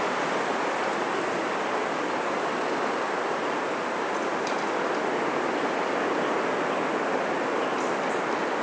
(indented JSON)
{
  "title": "Gotska Sandön, Sweden - Trees creaking",
  "date": "2016-10-20 09:35:00",
  "description": "A set of recordings made in one autumn morning during a work stay in the northwest coast of the uninhabited island of Gotska Sandön, to the east of Gotland, Sweden. Recorded with a Sanken CSS-5, Sound devices 442 + Zoom H4n.\nMost of the tracks are raw with slight level and EQ corrective adjustments, while a few others have extra little processing.",
  "latitude": "58.39",
  "longitude": "19.20",
  "altitude": "17",
  "timezone": "Europe/Stockholm"
}